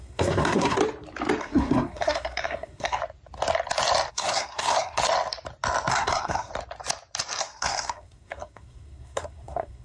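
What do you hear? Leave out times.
Plastic toy vehicles being handled: bursts of clicks, knocks and rattles of small plastic bodies and wheels, with short quiet gaps.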